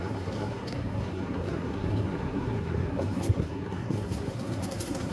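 Water splashing and a hand rubbing over the wet rubber of an inflated inner tube, with brief scratchy sounds that grow busier in the second half. A steady low rumble runs underneath.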